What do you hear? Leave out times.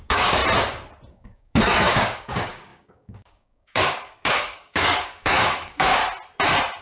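Hammer blows smashing a plastic toy: a sharp hit.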